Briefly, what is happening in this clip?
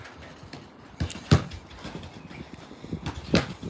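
A football kicked and rebounding off a wall.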